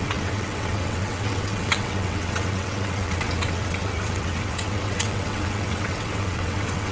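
Masala pasta in a frying pan on the stove sizzling softly: scattered small pops and crackles over a steady low hum.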